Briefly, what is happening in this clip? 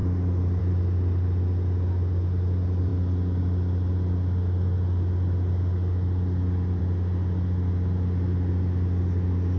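Turboprop airliner's engines and propellers droning steadily, heard from inside the passenger cabin.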